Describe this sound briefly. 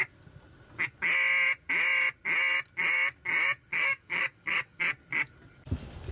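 A duck call blown by a hunter at incoming ducks: several long strings of loud quacks in a quick, even rhythm, with short pauses between the strings.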